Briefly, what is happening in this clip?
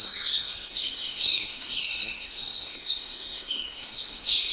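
Dense chorus of many small birds chirping and twittering.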